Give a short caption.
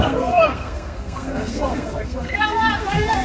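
A football being kicked on an artificial-turf pitch.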